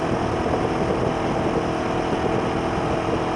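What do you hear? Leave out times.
Ducati Paul Smart 1000 LE's air-cooled L-twin engine running hard at speed.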